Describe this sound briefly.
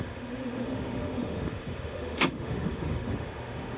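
Trane packaged rooftop unit running on test with its newly replaced condenser fan motor: a steady low rumble.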